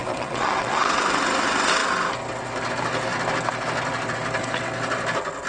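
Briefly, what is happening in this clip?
Benchtop drill press motor running.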